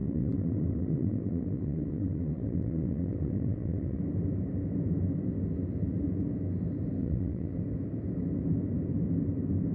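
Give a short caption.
Steady low rumble of a car being driven: engine and tyre noise on the road.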